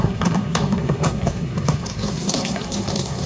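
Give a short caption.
Tap water running from a faucet into a utility sink, splashing over cupped hands in a steady spatter.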